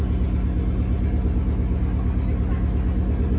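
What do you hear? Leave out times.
The V8 petrol engine of a LiAZ-677MB city bus running steadily with a deep, even hum.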